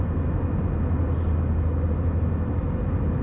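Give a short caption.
Steady cabin noise inside an Airbus A319 airliner: an even engine and airflow drone with a strong low hum.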